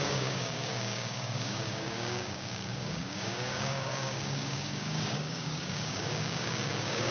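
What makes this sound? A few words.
derby cars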